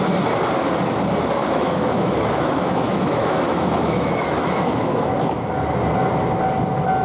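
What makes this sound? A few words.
level crossing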